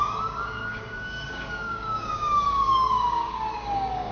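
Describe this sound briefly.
A siren wailing in slow cycles. Each cycle rises quickly to a high pitch, holds briefly.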